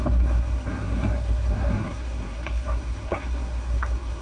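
Wind rumbling on the microphone aboard an Enterprise sailing dinghy under way, with three sharp clicks in the second half.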